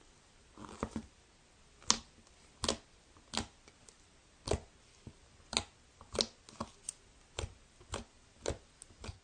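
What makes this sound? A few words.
slime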